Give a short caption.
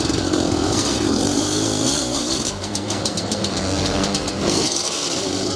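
Motocross engine heard from the onboard camera at race pace, its pitch rising and falling again and again as the throttle opens and shuts through gear changes and corners, with wind rushing over the microphone.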